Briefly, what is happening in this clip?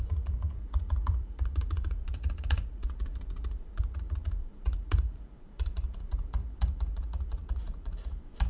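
Continuous typing on an M1 MacBook Air's built-in scissor-switch Magic Keyboard: a rapid, unbroken run of key taps.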